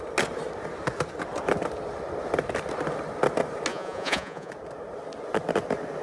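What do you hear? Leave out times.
Skateboard wheels rolling on concrete, with many sharp clacks as boards are popped and land on the ground.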